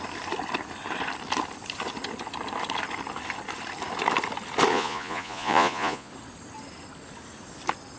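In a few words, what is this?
water splashing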